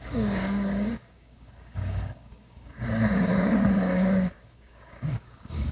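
A person lying in bed snoring, with two long, pitched snores and a few short ones between them.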